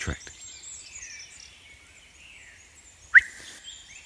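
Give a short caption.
Woodland birds chirping and singing faintly.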